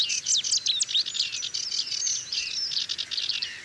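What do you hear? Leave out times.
Small songbirds chirping and chattering in quick runs of high notes, several birds overlapping.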